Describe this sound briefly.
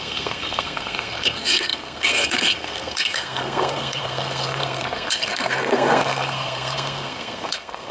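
Long steel ladle stirring crushed green chillies into half-cooked sweet potato cubes in an aluminium pot of simmering water, clinking against the pot again and again over the steady hiss of the pot.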